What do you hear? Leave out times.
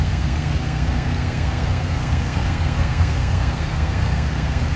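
A steady, low-pitched rumble with a hum in it, with no distinct events.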